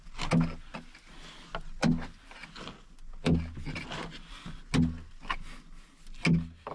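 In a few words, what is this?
pickaxe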